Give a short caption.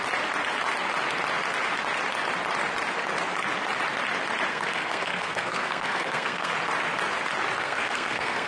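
Audience applauding steadily, a dense, even clapping.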